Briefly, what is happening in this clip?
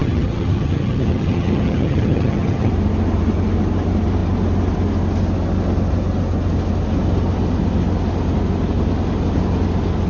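Swaraj 735 tractor's three-cylinder diesel engine running steadily at working speed, driving a grain thresher through its PTO shaft.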